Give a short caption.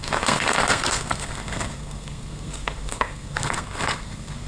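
Foil-lined plastic snack bag of Calbee shrimp crackers crinkling in three bursts as it is handled and pulled open.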